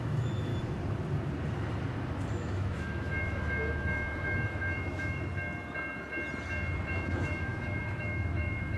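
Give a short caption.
Diesel-hauled freight train approaching at low speed on street track, its locomotive's engine rumble growing louder.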